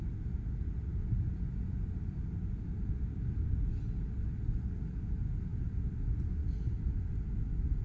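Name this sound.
outdoor ambience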